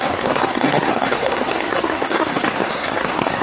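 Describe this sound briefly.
Steady rain falling, an even hiss of drops.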